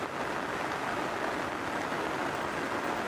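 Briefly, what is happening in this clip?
Steady rain falling, an even hiss with no change in strength.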